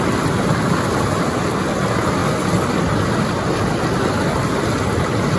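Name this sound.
campfire, river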